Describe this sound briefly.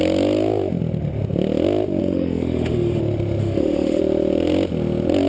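Pit bike's small single-cylinder four-stroke engine being ridden hard around a dirt track, its pitch rising and falling over and over as the throttle is opened and closed.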